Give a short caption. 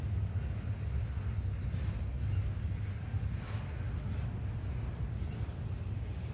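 Double-stack container train rolling past close by: a steady low rumble of the loaded well cars on the rails.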